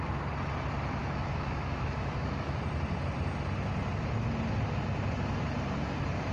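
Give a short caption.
Steady low rumble of distant road traffic, an even noise with no sudden events.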